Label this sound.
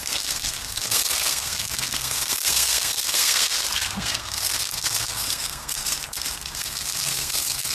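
pruning shears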